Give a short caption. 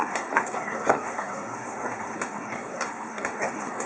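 Soapy water in a plastic tub sloshing and splashing as hands wash a pigeon in the suds: irregular small splashes.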